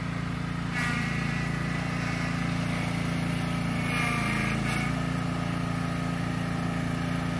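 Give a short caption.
Lawn tractor's small engine running steadily under load as it drags a log on a skidding arch.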